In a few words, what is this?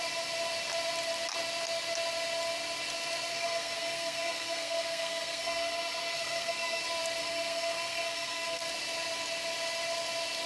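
engine parts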